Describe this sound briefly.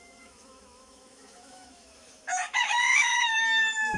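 Honeybees humming steadily from an opened hive.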